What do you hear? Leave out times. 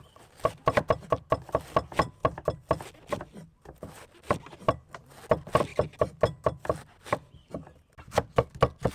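A cleaver rapidly shredding cabbage on a thick wooden chopping block.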